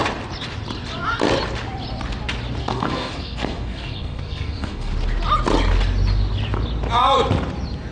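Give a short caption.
Tennis rally.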